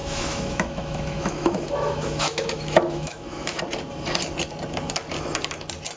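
Irregular clicks, taps and rattles of a new in-tank fuel pump assembly being handled and fitted into the opening of a 1986 BMW K100 motorcycle's fuel tank, with a faint steady hum beneath.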